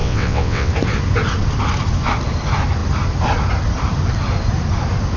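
A dog panting in short rhythmic breaths, about two to three a second, over a low steady rumble.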